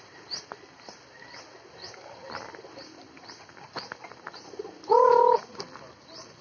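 Birds in a garden: a small bird's short rising chirps repeating two or three times a second, with pigeons nearby. About five seconds in there is one louder, steady half-second tone.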